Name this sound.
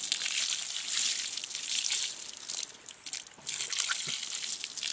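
water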